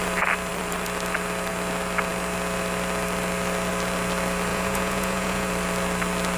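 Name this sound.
radio hum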